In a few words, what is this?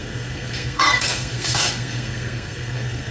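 pots and pans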